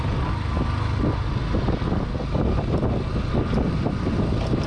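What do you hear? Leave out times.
Motorcycle on the move: steady engine and road noise at speed.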